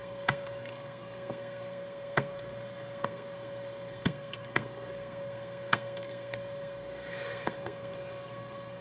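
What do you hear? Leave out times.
Flush cutters snipping the protruding leads of newly soldered replacement capacitors on a circuit board.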